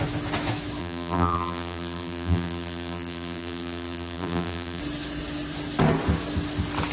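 A kitchen fan running with a steady hiss and a low hum, with a few knocks and clunks on top, the loudest right at the start and about five and a half seconds in.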